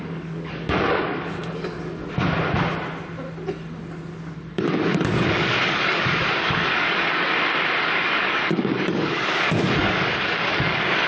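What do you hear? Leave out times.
Aerial fireworks display.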